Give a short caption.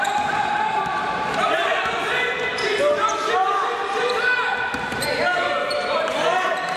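Basketball game: a ball bouncing on the court floor amid players' and onlookers' voices, echoing in a large sports hall.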